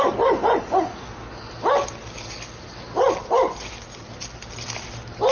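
A dog barking: a quick run of four barks, then a single bark, a pair of barks, and another bark near the end.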